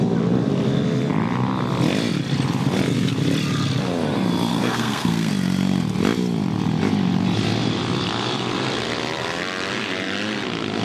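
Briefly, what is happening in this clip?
Several pit bikes racing, their small engines overlapping and revving up and down, rising and falling in pitch as the riders accelerate and back off.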